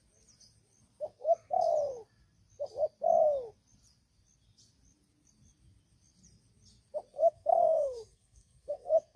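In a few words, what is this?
dove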